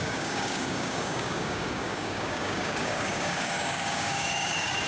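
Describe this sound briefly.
Busy street traffic: vans, a truck and cars passing and idling.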